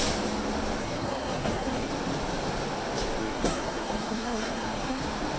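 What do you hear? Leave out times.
Electric drum fan running with a steady whoosh, blowing to dry out a flood-soaked, gutted room, with a faint low motor hum and a few faint knocks.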